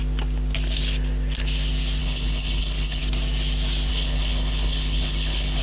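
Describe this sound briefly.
Craft supplies being handled on a table.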